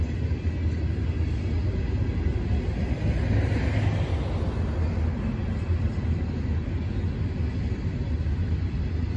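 Norfolk Southern coal train passing with a steady low rumble, while a tank truck drives by close about halfway through, its tyre and engine noise swelling and then fading.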